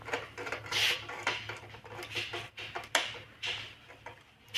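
Screwdriver turning and tightening a terminal screw on an electricity submeter: a string of short, irregular clicks and scrapes.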